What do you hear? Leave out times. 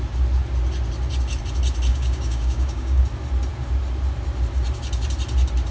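Stampin' Blends alcohol marker tip scratching on paper in quick short colouring strokes.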